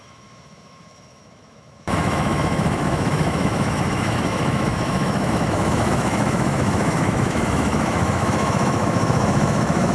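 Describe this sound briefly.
Bell Boeing MV-22B Osprey tiltrotor running its twin turboshaft engines and proprotors through a dusty landing.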